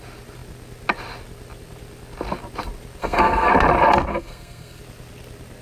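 Kangaroo-leather strands rustling and rubbing as they are plaited by hand and pulled tight, with a few small clicks; the loudest stretch, a scraping rustle of about a second, comes about three seconds in.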